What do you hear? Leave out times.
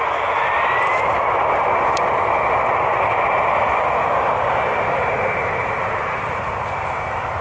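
Airbus A320-216's CFM56-5B turbofan engines spooling up to high power on the runway.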